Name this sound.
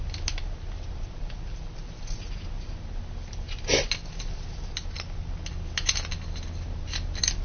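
plastic toy parts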